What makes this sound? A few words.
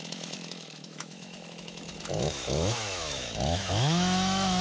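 chainsaw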